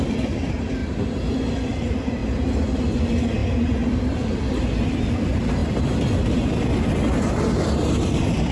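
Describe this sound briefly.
Freight train cars rolling past at close range. Their steel wheels make a steady, loud rumble on the rail, with a fast run of clicks as the wheels pass over the joints.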